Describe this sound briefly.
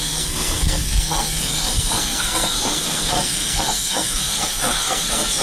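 Paintbrush scrubbing paint onto bare wooden door boards: a dry, hissing rasp in repeated back-and-forth strokes.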